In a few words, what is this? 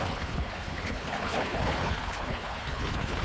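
waves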